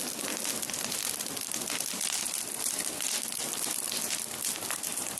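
Wood campfire burning hard in tall flames, a dense crackle of small clicks over a hiss, with a few louder pops from the burning wood now and then.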